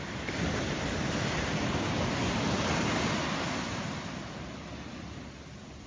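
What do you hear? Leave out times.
Ocean surf: a wave breaks at the shoreline and washes up the sand.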